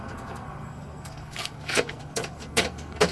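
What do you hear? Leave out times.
Footsteps on pavement: short, sharp steps.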